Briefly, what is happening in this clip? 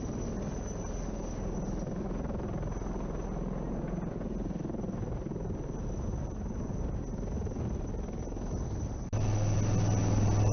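Helicopter turbine and rotor noise.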